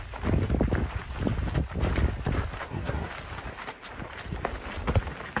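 A hiker's footsteps on wet grass and mud, irregular knocks and clicks as he steps up onto a wooden stile, over a low rumble.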